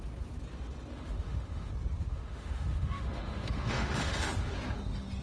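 Freight train of tank cars rolling slowly past, with a steady low rumble of wheels on rail. A short hiss-like burst comes about three and a half seconds in, and a steady low hum starts near the end.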